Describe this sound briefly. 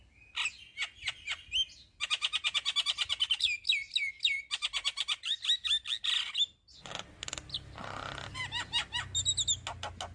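Male Javan myna singing a long, rapid rolling chatter of clicks and trills.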